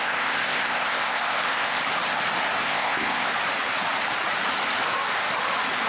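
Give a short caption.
Steady rain: an even hiss with faint scattered drop ticks.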